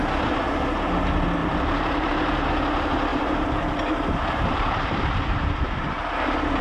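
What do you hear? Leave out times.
Diesel engine of a heavy rotator tow truck running under load as its hydraulic winch takes up the lifting cables.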